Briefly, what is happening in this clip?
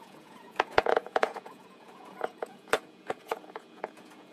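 Paintbrush strokes brushing a clear finish onto a carved pine board, a soft scratchy patter.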